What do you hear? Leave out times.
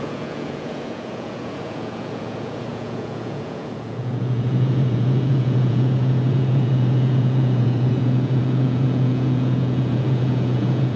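Twin turboprop plane's propellers and engines heard from inside the cabin: a steady low drone over rushing noise.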